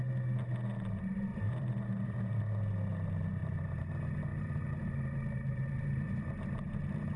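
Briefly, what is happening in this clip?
Motorcycle engine running hard at speed, carrying rider and passenger, its note mostly steady.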